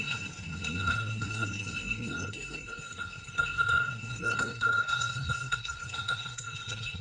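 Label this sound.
goat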